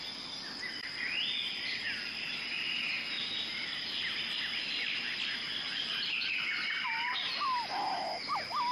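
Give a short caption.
Many birds chirping and calling at once over a thin steady high tone.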